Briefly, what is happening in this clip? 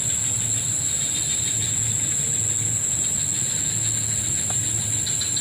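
Insects droning in one steady, high, even tone, with trains of faster pulsing chirps coming and going underneath.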